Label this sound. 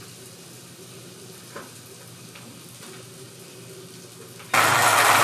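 pencil sharpener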